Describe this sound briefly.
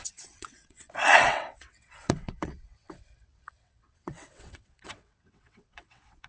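Scattered light clicks, taps and rustles from a hand and phone moving around under a truck's dashboard.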